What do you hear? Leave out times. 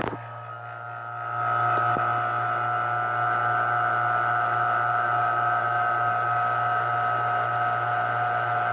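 Electric rotary-vane vacuum pump switching on and running steadily, pulling vacuum on a carbon-fibre resin-infusion bag through a resin catch pot. It makes a low hum with a steady high whine.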